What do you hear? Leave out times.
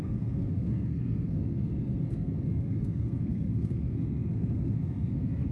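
Jet engine and airflow noise inside the cabin of a Thai Lion Air Boeing 737 climbing after takeoff: a loud, steady low roar.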